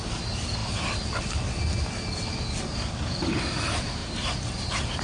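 Dog playing tug-of-war on a rope toy, with a low rumble and a few soft clicks and knocks as it pulls. Insects chirp faintly in a steady high tone.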